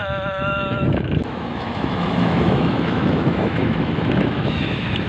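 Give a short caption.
Wind buffeting the microphone over the steady rumble of highway traffic.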